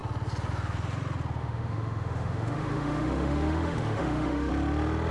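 Yamaha MT-15's single-cylinder engine idling with an even, fast putter, then pulling away about two and a half seconds in, its pitch rising as it accelerates, with one upshift about four seconds in before it climbs again.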